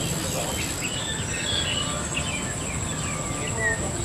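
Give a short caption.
Small birds chirping and calling over and over.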